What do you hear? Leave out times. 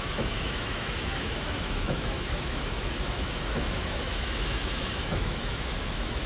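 Ol49 steam locomotive standing while it takes on water: a steady hiss over a low rumble.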